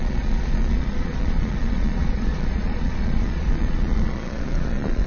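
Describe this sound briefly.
Car driving slowly on a dirt road, heard from inside the cabin: a steady low rumble of engine and tyres.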